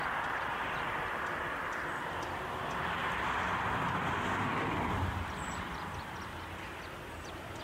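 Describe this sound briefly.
A vehicle passing.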